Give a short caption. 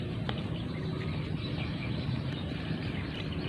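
Outdoor ambience.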